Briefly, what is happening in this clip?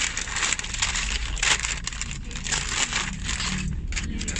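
Paper wrapper and aluminium foil crinkling and crackling as a wrapped pita sandwich is unwrapped by hand, over a low steady rumble.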